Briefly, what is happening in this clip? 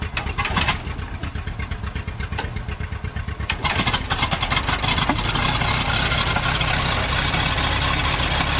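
1943 Fordson Model N's 4.4-litre four-cylinder petrol/TVO engine running with a steady low beat.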